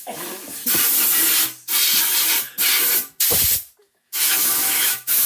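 Compressed-air blow gun fired in about seven short hissing blasts into an acoustic guitar's body, clearing wood chips left from drilling the bridge-plate holes.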